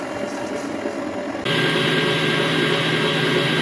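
Electric stand mixer's motor running steadily while its wire balloon whisk beats eggs and sugar in a stainless steel bowl, whipping them into sponge cake batter. About 1.5 s in it gets louder, with a stronger steady hum.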